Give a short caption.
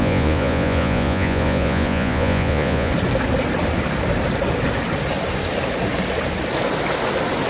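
Shallow mountain stream running over rocks, a steady rush of water.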